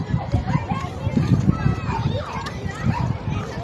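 Children's voices calling and chattering at play, over a steady rumble of wind on the microphone.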